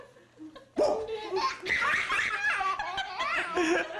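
A baby's belly laughs mixed with a woman's laughter. They break out suddenly about a second in and carry on in bursts.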